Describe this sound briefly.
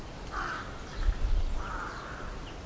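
Rooks cawing, harsh calls repeated at intervals.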